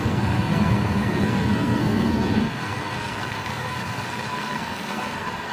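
Propane hand torch burning with a steady low rushing sound; about two and a half seconds in it drops abruptly to a quieter steady hiss.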